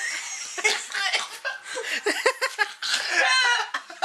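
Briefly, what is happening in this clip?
People laughing hard.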